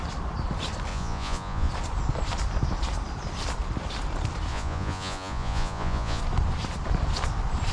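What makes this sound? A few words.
footsteps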